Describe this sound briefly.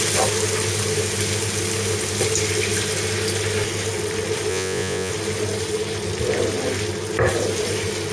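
Almond and flour sauce sizzling and bubbling in a frying pan as water is poured in and stirred through with a wooden spoon, over a steady low hum.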